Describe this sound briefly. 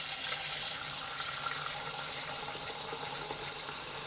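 Kitchen faucet running a steady stream into a saucepan in a steel sink, filling it with water over three eggs.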